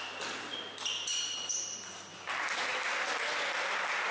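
Table tennis rally: the ping-pong ball clicking off bats and table a few times, then spectators applauding, starting suddenly about halfway through as the point ends.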